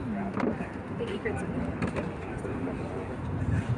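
Low chatter of passengers over the background noise of an open tour boat, with one short loud sound about half a second in.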